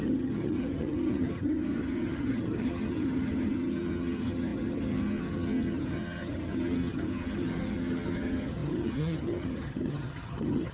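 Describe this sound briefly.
KTM 300 XC two-stroke dirt bike engine being ridden hard off-road.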